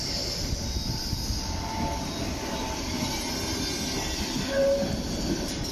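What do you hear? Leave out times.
Tram wheels squealing on curved track.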